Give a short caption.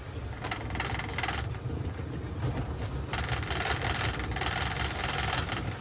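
Small boat's outboard motor running steadily at low speed.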